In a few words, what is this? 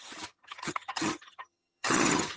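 drill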